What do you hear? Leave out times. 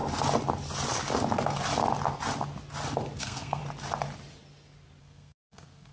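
Dry, crusted chhena murki cubes being tossed by hand in white powder on a steel plate: a rustling scrape with many small clicks of the cubes against the metal.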